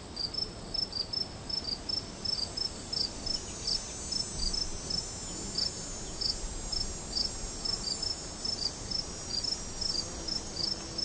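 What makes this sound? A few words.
cricket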